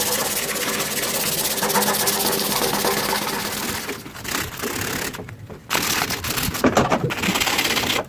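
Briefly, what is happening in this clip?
Sandpaper rubbed back and forth by hand over steel lasting pincers.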